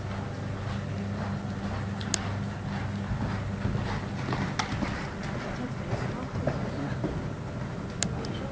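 Indistinct background chatter of spectators over a steady low hum, with a few sharp clicks.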